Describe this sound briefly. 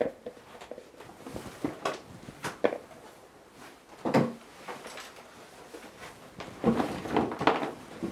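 Hard firework stars being laid one by one into the paper half-shell of a shakudama firework shell: irregular small clicks and light knocks as the pellets touch each other and the paper casing.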